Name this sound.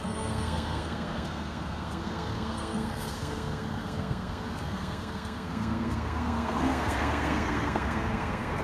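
car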